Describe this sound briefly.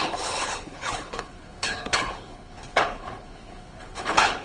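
Scraping and rubbing in a brick fireplace as children work inside the firebox: several short rasping strokes with small clatters.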